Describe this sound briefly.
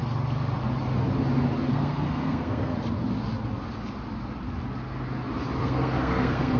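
Two-stroke engine of a Honda Hurricane 110 motorcycle converted to Nova RS running close by, its revs rising and falling in several swells.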